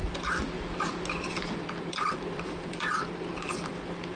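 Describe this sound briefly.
A metal spatula scraping and knocking against an aluminium cooking pot as chunks of bone-in mutton are stirred and turned, the meat frying in its own fat with the water nearly cooked off. The scrapes and clicks come irregularly, over a low steady hum.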